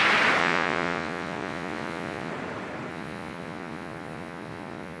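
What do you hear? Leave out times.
Waterfall water rushing down rock slabs.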